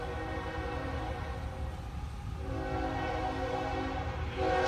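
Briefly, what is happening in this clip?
Union Pacific GE GEVO locomotive's air horn sounding for a grade crossing as the train approaches.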